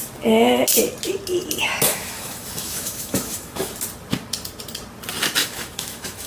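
A cardboard shipping box being cut and opened by hand: a run of irregular clicks, scrapes and taps from the cardboard and packing tape, with a brief murmur of voice about half a second in.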